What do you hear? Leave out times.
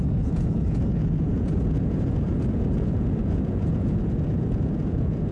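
Airliner in flight heard from inside the passenger cabin: a steady, deep drone of jet engines and rushing air.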